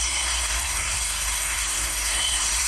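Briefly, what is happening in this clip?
Cordless drill running steadily, turning a Chrysler 440 V8's oil pump through a hex priming rod to pre-oil the engine.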